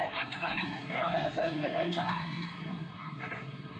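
Raised voices of the performers calling out over crowd chatter, with a steady low hum running underneath.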